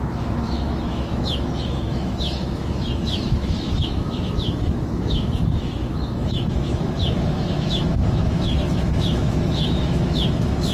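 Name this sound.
bird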